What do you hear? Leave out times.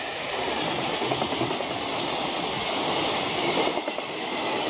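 JR Freight EF210 electric locomotive and a long train of fully loaded container wagons passing close by at speed: a continuous loud rumble and clatter of wheels on rail.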